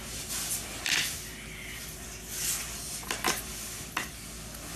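Felt-tip markers being handled on a desk, clicking and tapping: one sharp click about a second in, then three lighter taps a little after three and four seconds.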